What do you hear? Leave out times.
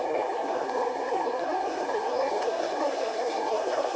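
Radio-controlled model dump truck running its tipping mechanism: a steady mechanical whir with a rattle as the bed lifts and the dirt load tips out.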